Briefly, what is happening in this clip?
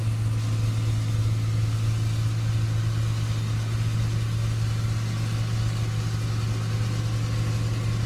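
Gasoline plate compactor, a 200-pound machine with a 20-inch plate, running steadily as it vibrates over crushed-rock fill, packing the gravel down. A loud, steady low drone that does not change.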